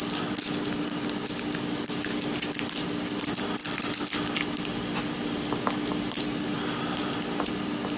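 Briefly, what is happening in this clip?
Lock pick and tension bar working the pin stack of a padlock's Schlage SC4 six-pin core during single-pin picking.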